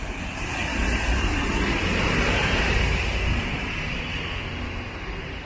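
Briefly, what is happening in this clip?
Traffic on a rain-wet avenue: a road vehicle passes close by.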